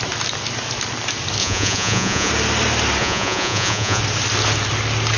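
Rain falling on a wet road, with a van's engine running low underneath from about one and a half seconds in.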